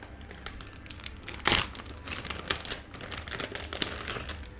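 Clear plastic packaging bag crinkling as it is opened and handled to take out a USB cable: a run of irregular crackles, with one louder crackle about one and a half seconds in.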